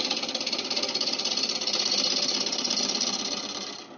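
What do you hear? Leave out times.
Bowl gouge cutting a green-wood bowl blank spinning on a wood lathe: a rapid, even rasping chatter as the edge takes off shavings.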